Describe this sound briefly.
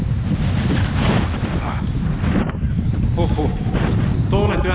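Wind buffeting the microphone.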